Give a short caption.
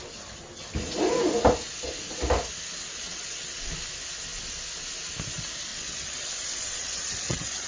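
Kitchen faucet running steadily into a stainless steel sink, the water splashing in the basin. About six sharp knocks and clatters of handling in the sink are scattered through it.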